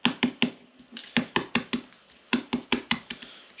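Hard-boiled chicken eggs tapped against a hard surface to crack their shells: a quick run of sharp taps and knocks, about five or six a second, in short bursts.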